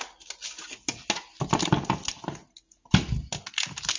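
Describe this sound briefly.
Vacuum-sealed plastic packages of beef being handled: irregular bouts of plastic crinkling and knocking, with clinks as they are set on a ceramic plate.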